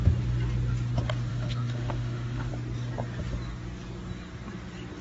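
A German shepherd puppy's claws clicking faintly and irregularly on a hardwood floor as she shifts and settles into a sit, over a steady low hum.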